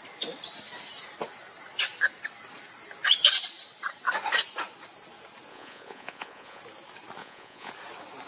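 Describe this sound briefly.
Baby macaque crying.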